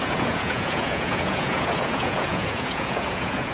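Hailstones and rain pelting down steadily on a street and lawns: a dense hiss made of many small ticking impacts.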